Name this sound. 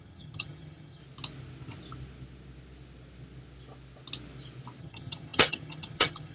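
mouse clicks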